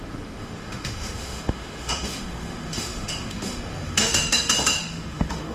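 Kitchen clatter: metal utensils and dishes clinking and knocking, a few scattered clinks and then a quick run of ringing clinks about three and a half seconds in, over a low steady hum.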